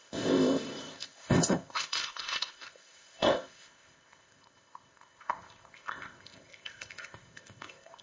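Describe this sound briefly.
A drink being poured into a glass: a few sharp glass clinks and knocks from the bottle and glass, with two short stretches of liquid pouring.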